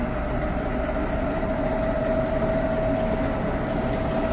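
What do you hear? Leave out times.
V65 diesel locomotive running as it slowly pulls a train of wagons and coaches past, with a steady whine over the engine hum that gradually fades as the locomotive draws away.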